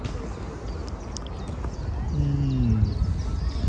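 Outdoor ambience with a steady low rumble. A little past halfway, a low voice gives a short hum of about a second that falls in pitch.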